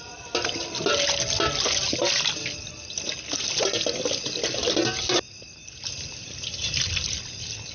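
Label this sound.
water pouring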